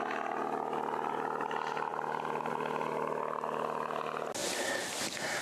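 A light propeller aircraft flying overhead: a steady engine drone with a propeller hum. It cuts off abruptly near the end and gives way to a steady hiss.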